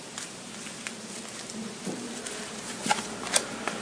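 Oracle cards being handled and laid down on a table: a few faint, scattered taps and slides of card stock, a little more frequent near the end.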